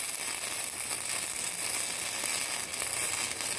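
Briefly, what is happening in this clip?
Stick-welding arc crackling and sizzling as a bead is run over a crack in a cast iron engine block.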